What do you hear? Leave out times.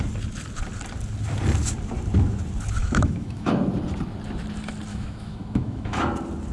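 Knocks and thumps from a wooden, wire-mesh rabbit hutch being opened and reached into.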